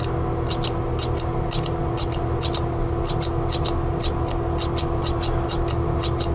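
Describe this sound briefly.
Channel button of a Marshall amplifier footswitch pressed over and over.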